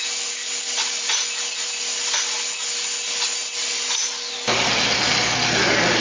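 Angle grinder dressing the freshly cut edge of a steel flat bar: a steady motor whine under a loud grinding hiss, which cuts off suddenly about four and a half seconds in.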